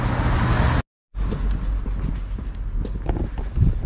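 Town street ambience with road traffic, broken about a second in by a brief silent dropout where the recording cuts. After it comes quieter outdoor noise with a low rumble and a few soft knocks.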